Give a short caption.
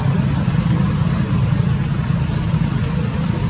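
An engine idling steadily: a continuous low rumble with no changes in pitch.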